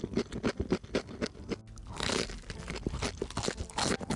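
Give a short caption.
Crunching and chewing of crispy-battered fried chicken: a dense run of crackling crunches.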